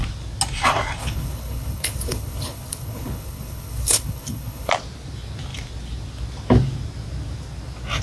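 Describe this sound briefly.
Diary-decorating handwork with paper materials: scattered small taps and clicks.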